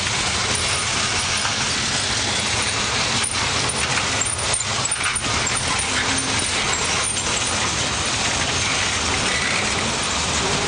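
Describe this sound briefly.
Freight cars of a long mixed freight train rolling steadily past: a constant rumble and rush of steel wheels on the rails.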